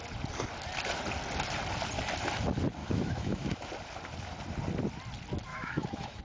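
English springer spaniels and other dogs splashing as they wade and swim through shallow lake water, with wind rumbling on the microphone.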